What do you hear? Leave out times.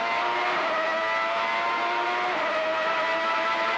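Ferrari 3.5-litre V12 Formula 1 engine at full throttle, heard onboard.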